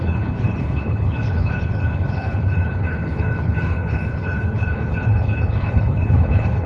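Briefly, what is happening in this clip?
Double-stack intermodal freight train's container well cars rolling slowly past with a steady low rumble, and a thin, steady high squeal from the train over it.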